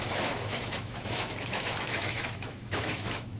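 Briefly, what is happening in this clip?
Irregular bursts of rustling and knocking from objects being handled, over a steady low hum.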